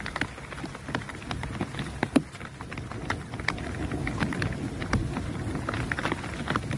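Rain falling: scattered, irregular drop taps over a steady hiss.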